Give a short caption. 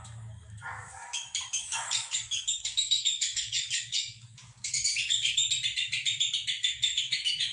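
Caged lovebirds calling in a long, unbroken run of rapid, high, shrill chirps with no pause between them. This is the nonstop 'konslet' call prized by lovebird keepers.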